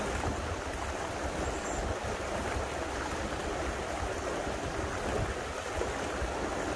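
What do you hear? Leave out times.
Rushing water of a rocky river, a steady, loud rush of noise with a deep rumble underneath.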